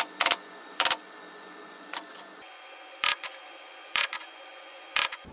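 Steel rods and their capped ends knocked and set down on a steel welding table: a series of sharp metallic clinks, about ten in all, coming in small groups of one to three.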